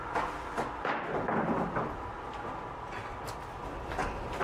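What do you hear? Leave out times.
Board edger running with a steady machine hum, its electric saw motors spinning, while wooden boards knock and clatter against the steel table and frame at irregular intervals.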